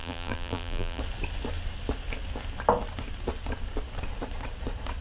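Marinated pork neck galbi sizzling on the grate of a small charcoal grill: a steady hiss with many irregular small crackles and pops, and one louder short sound about three seconds in.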